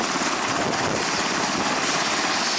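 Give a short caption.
Radio-controlled scale Black Hawk model helicopter hovering, its motor and spinning rotor blades making a steady whirring hiss with a faint steady whine underneath.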